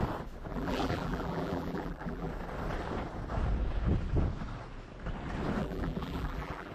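Wind rushing over the camera microphone as a skier descends, mixed with skis scraping through chopped-up snow, swelling with each turn every second or two.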